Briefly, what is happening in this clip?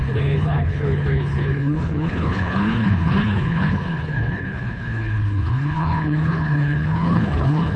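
2005 snowmobile engine running hard under changing throttle while being ridden, its pitch rising and falling again and again, with a big rev-up, a dip and a climb back again late on.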